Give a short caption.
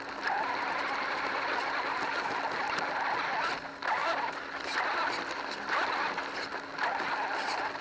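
Onboard sound of a radio-controlled monster truck driving over gravel: tyres crunching and stones rattling against the chassis, in surges that die away and pick up again several times as the throttle is worked, over a steady low hum.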